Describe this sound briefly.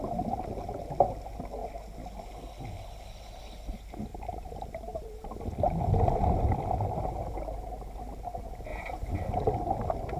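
Underwater recording.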